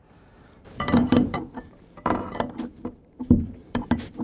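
A steel bar clinking against the screw jack in a slot of a cedar log post as the jack is turned to lower the settling log frame. The sharp metallic clinks come in clusters about once a second, starting about a second in.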